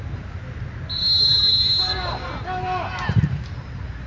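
Referee's whistle: one steady blast of about a second, starting about a second in, over field-level crowd noise, followed by faint distant shouts from players.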